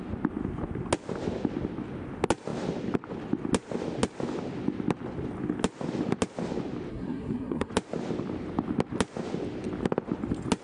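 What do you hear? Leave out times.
Pyro Junkie 24 Karat Gold consumer firework cake firing shot after shot.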